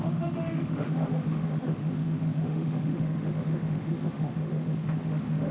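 Engine of a short-wheelbase Toyota Land Cruiser 70 running at steady low revs as it crawls slowly through mud, with people talking in the background.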